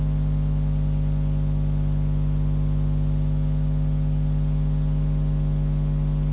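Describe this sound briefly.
Steady low electrical mains hum with a faint hiss, unchanging throughout; no other sound.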